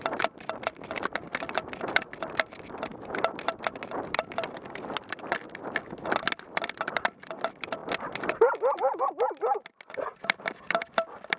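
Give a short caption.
A dog-mounted camera rubbing and jolting as a hunting dog runs through forest undergrowth: dense, irregular rustling and crackling of twigs and vegetation against the camera, with paw falls.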